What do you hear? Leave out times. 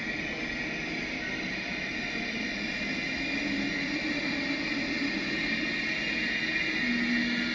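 Passenger train running along the track: a steady rolling noise with a high whining tone, growing gradually louder.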